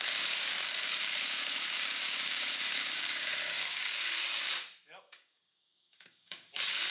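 Cordless impact wrench running on the nuts of a tractor crane's rear wheel, tightening them: a short burst first, then one continuous run of about four and a half seconds that stops abruptly, and another short burst near the end.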